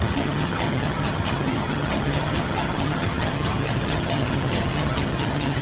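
MAN B&W two-stroke slow-speed marine diesel engine running at dead slow astern: a steady low drone with a fast, regular ticking, about four ticks a second.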